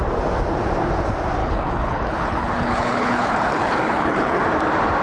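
Heavy lorries and vans driving past at road speed on a dual carriageway: a steady rushing drone of diesel engines and tyres on tarmac.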